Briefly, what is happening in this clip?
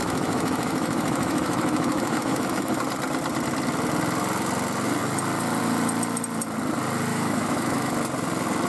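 Small Robin single-cylinder gasoline engine running steadily just after a recoil start, running well after its repair.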